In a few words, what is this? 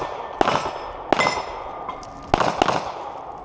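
pistol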